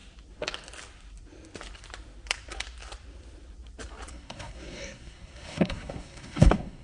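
Scattered clicks, rustles and knocks of hands handling objects among clutter, with a dull thump about six seconds in.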